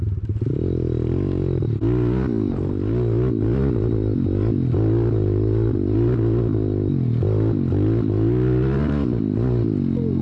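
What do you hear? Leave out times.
Pit bike's single-cylinder four-stroke engine revving up and down again and again as it is ridden over rough trail, heard close up from the bike itself. Short knocks and rattles from the bike over the bumps run through it.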